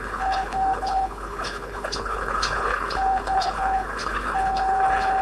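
Morse code beeps: one steady mid-pitched tone keyed in groups of three short beeps and runs of long ones, the rhythm of SOS, over a hiss of radio static with faint crackling ticks.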